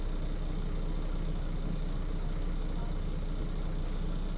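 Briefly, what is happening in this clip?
Diesel engine of a Volvo ALX400 double-decker bus, heard from inside on the upper deck, running steadily at what sounds like idle.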